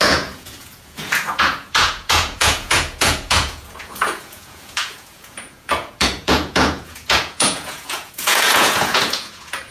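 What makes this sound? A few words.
hammer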